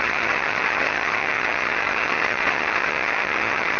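Steady hiss of band noise from a ham radio transceiver's receiver on 40-metre single sideband, heard while no station is transmitting. A faint click comes about a second in.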